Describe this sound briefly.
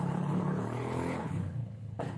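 KYMCO Xciting S scooter engine running through an open-pipe mid-pipe exhaust: a steady, fast-pulsing idle.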